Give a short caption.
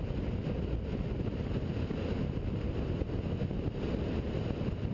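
Dirt bike's engine running at a steady cruise, mixed with wind rushing over the camera's microphone, a steady low drone with no gear changes or rev changes.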